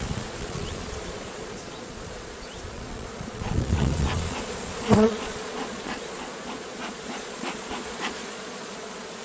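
Honeybees buzzing steadily around an open hive, with two breathy puffs from a bee smoker's bellows, one near the start and one around three and a half seconds in, and a single sharp click a little past halfway.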